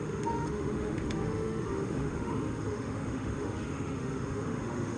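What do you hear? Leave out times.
River water rushing steadily over rocky rapids, with insects chirping in a regular high-pitched rhythm above it.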